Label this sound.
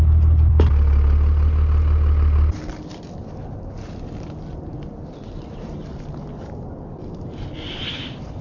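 steel plate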